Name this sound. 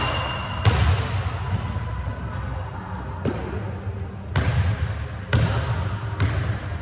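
basketball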